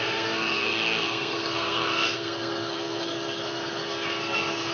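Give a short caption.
Band saw running and cutting through a thick board along a marked line: a steady motor tone under the rasp of the blade in the wood.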